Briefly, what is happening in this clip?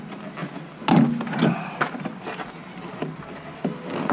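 Irregular sharp knocks and clicks, about five loud ones among smaller rattles, from a tool and hands working inside a van's door shell while fishing for a dropped door-handle part.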